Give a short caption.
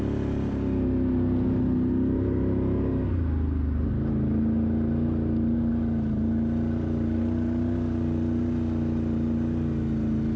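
ATV engine running as the quad is ridden along a dirt trail.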